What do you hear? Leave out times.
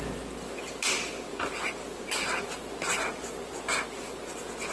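Felt-tip marker drawing on a notebook page: faint, scratchy strokes one after another.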